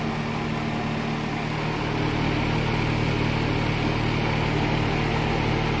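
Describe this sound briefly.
Electric fan motor of a homemade air cooler running steadily.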